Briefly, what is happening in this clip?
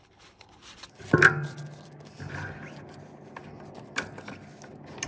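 Paper banknotes rustling and being dealt out onto a wooden tabletop in piles, with a few sharp taps as bills land.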